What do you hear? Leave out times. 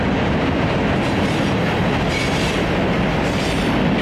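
CSX freight train of tank cars rolling past at speed: a steady heavy rumble of steel wheels on rail.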